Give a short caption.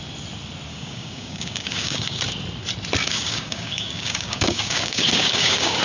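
Charred, burning logs and hot coals being knocked and dragged aside in a stone fire ring: several sharp knocks of wood against rock.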